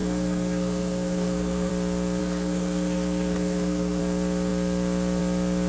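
Steady electrical mains hum: a low buzz made of several even, unchanging tones.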